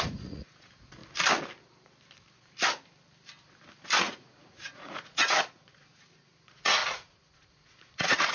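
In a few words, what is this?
shovel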